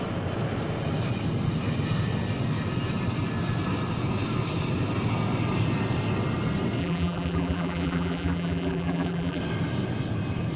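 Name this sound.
jet engine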